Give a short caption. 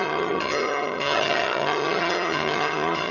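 Bronze church bells swung full circle in a Valencian volteig, several bells of different sizes ringing together in a dense, unbroken peal of overlapping strikes.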